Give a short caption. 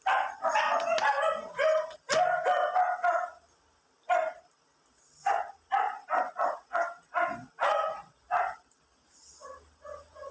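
A dog barking and yipping in quick runs of short, high barks, with brief pauses between the runs.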